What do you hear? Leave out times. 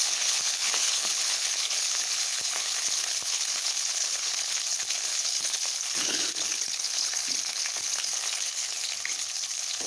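Shallots and green chillies sizzling in hot groundnut oil in a metal kadai, the tempering for a kuzhambu, with a steady frying hiss. A slotted metal spoon scrapes and clicks against the pan again and again as they are stirred.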